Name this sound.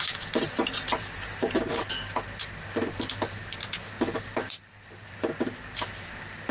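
rotary tool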